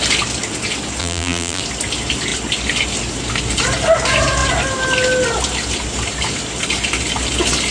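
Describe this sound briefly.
Water trickling and dripping, with many scattered light knocks and clinks. A short bird call comes late on.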